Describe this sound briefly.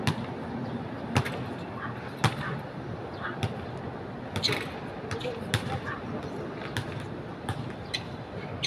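Basketballs bouncing on a hard outdoor court, with irregular sharp knocks from balls striking the rim and backboard, over a steady background of indistinct voices.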